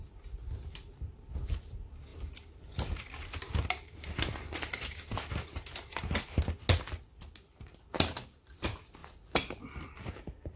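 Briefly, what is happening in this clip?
Dry dead spruce twigs and branches snapping and cracking as they are broken off for firewood, many sharp separate snaps.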